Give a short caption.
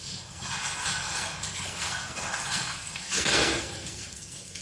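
Water running and splashing in a kitchen sink as things are washed by hand, with scattered clinks and knocks.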